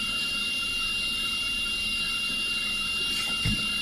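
Steady background hiss with a faint constant high whine, and a couple of faint clicks near the end.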